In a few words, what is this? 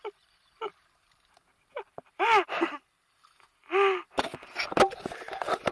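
vocal call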